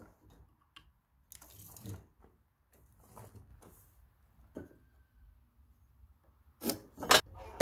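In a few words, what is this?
power saw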